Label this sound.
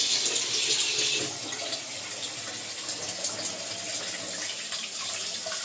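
water tap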